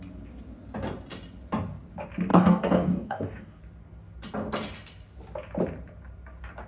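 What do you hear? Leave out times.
Pool balls knocking.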